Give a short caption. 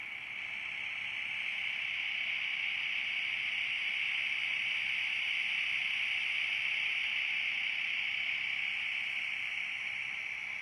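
Sound decoder in an HO-scale Great Northern W-1 electric locomotive model playing its electric-locomotive running sound through a small onboard speaker: a steady, high-pitched buzzing hum.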